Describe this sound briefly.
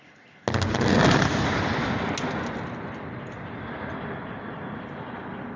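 A large distant explosion.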